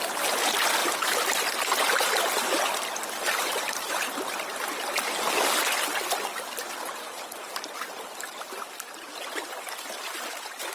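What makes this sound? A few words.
water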